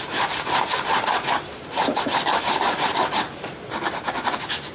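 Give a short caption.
A Stabilo All water-soluble charcoal pencil scratching and rubbing across a paper journal page in uneven bursts of strokes with short pauses.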